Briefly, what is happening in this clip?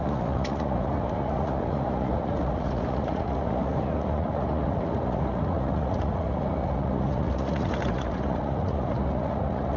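Steady drone of a moving city bus heard from inside the cabin: engine hum and road noise at an even level, with a few faint rattles.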